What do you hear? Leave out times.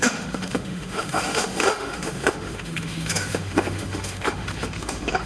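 Several dogs eating together from a stainless-steel bowl: rapid lapping and chewing, with teeth and tongues clicking and the bowl scraping against the metal.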